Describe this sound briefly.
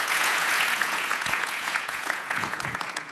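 Audience applauding.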